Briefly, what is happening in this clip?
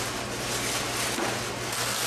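Plastic wrap crinkling and rustling as cookie dough balls are lifted out of lined containers, with scattered soft knocks and clicks of dough and metal sheet pans being handled.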